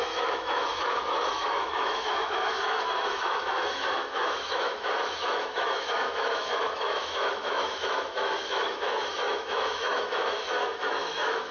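G-scale LGB model steam train running, with a steady rhythmic chuffing of about two to three beats a second over the running noise of the wheels.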